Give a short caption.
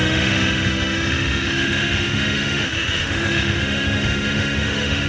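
Dinli 450 quad's single-cylinder four-stroke engine under way on the road.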